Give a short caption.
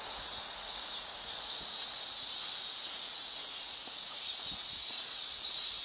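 Cicadas buzzing in the trees.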